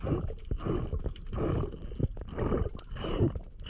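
Muffled underwater sound through a head-mounted GoPro housing: rhythmic swooshing surges of moving water, about every two-thirds of a second, as the freediver swims down through kelp.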